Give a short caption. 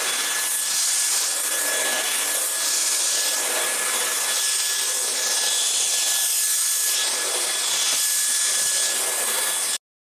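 Dyson V10 cordless stick vacuum running on a rug, a steady high motor whine with a rushing of air, swelling and easing with each push and pull of the cleaner head.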